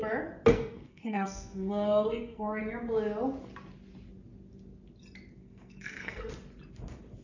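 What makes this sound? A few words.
pouring liquid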